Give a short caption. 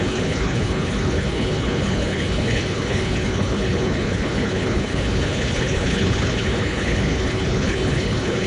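Airbus A330-200F freighter's twin jet engines running while it taxis past, a steady rush with a steady high whine and a lower hum.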